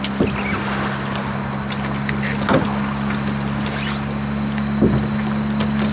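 Tiller-steered outboard motor running steadily under way, a small open boat passing close by. Three sharp knocks stand out over the engine hum, the loudest near the end.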